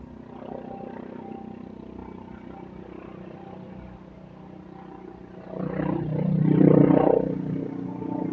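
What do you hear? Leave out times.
Helicopter passing overhead.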